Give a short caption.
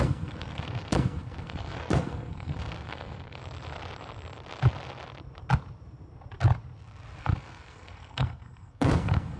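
Starmine fireworks.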